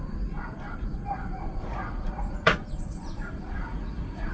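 Scattered short bird chirps in the background, with a few quick falling high calls near the end. About halfway through there is a single sharp click, the loudest sound.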